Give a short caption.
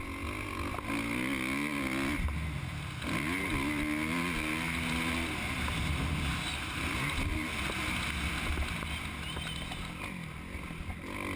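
Kawasaki KX450F four-stroke single-cylinder motocross bike engine revving up and down through the gears, easing off briefly several times and climbing again. Wind rushes over the helmet microphone.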